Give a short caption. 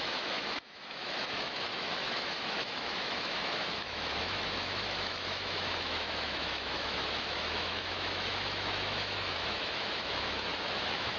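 Steady, even hiss of a fast, choppy river's rushing water.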